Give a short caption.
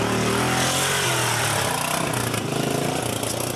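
Three-wheeled ATC's engine working up a hill, its pitch rising and falling with the throttle.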